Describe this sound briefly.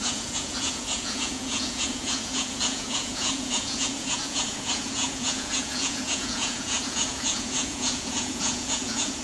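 Märklin H0 model freight wagons rolling past on metal track.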